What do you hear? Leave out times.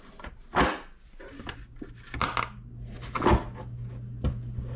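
Metal parts of a Pionjar 120 gas-powered jackhammer clinking and rattling as it is handled and taken apart on a workbench.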